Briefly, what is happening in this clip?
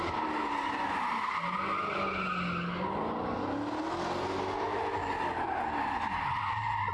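Dodge Charger Hellcat V8 revving hard and falling back over and over while its rear tyres spin and squeal through burnouts and donuts.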